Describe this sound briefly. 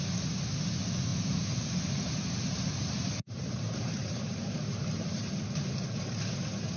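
Torrential rain and rushing floodwater.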